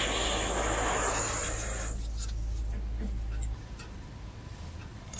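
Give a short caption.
Small gas torch lit with a click.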